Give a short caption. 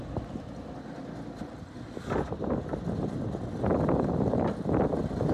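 Engine of a Clark forklift running as the machine drives slowly forward, its sound rising and falling in irregular loud surges.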